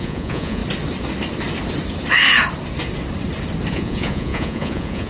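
Heavy rain pouring steadily during a hailstorm, with scattered sharp ticks. About two seconds in, one short cry of about half a second stands out as the loudest sound.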